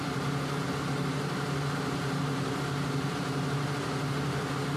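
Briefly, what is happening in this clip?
Industrial air compressor running with a steady, unchanging hum.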